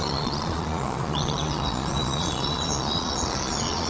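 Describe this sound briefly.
Several songbirds chirping and singing faintly in the trees, with many short calls and phrases overlapping throughout. Underneath is a steady low background noise.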